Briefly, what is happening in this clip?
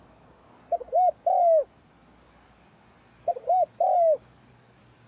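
Spotted dove cooing.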